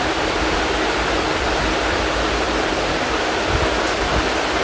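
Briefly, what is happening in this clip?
Steady background hiss of the recording with a faint steady hum, and a few faint clicks scattered through.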